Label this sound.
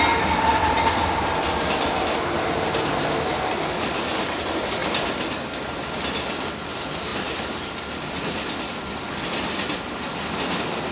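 freight train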